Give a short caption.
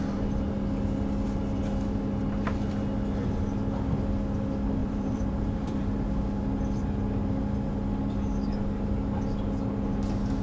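Class 158 diesel multiple unit heard from inside the carriage while under way.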